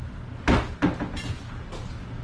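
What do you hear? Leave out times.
Kitchen cabinet opened and a plate lifted out with a brief clatter of stacked dishes.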